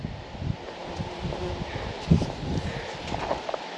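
Wind buffeting the microphone outdoors, an uneven low rumbling hiss, with a few soft thumps.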